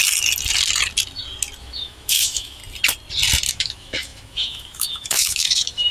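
Clear plastic sticker packets crinkling and rustling as they are handled and laid down on a cloth, in a few short scattered crackles, the loudest about two and five seconds in.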